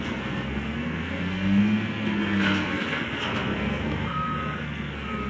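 Wheel loader's diesel engine running under load as it pushes broken paving debris, revving up briefly about one and a half seconds in, with a few knocks of debris. From about four seconds in, a reversing alarm beeps steadily about once a second.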